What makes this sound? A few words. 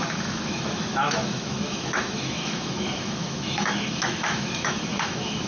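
table tennis ball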